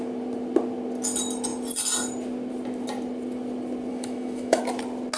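Metal spoon clinking and scraping against a small ceramic bowl as yogurt is scooped in from a plastic tub, with a few brief rustles about one and a half seconds in and sharper clinks near the end. A steady low hum runs underneath.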